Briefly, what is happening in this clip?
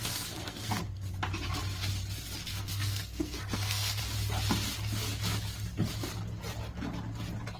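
Plastic bag and cardboard packaging rustling and crinkling as a boxed bird feeder is unwrapped by hand, in irregular handfuls.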